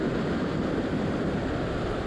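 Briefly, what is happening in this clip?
Heavy surf breaking and washing over a rock ledge: a steady, churning wash.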